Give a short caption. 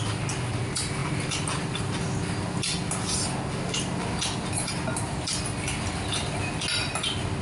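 Metal spoon and fork clinking and scraping against a ceramic rice bowl.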